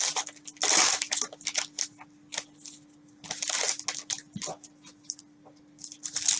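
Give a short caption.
Plastic wrappers of trading card packs crinkling and tearing as they are opened, with cards being handled, in irregular bursts with short pauses.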